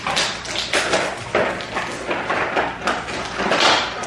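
A small cardboard box being cut open with a blade and handled: a run of short scrapes, rustles and crinkles of cardboard and packaging, the sharpest a little before the end.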